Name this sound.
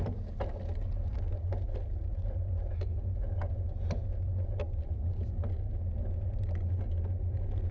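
wind noise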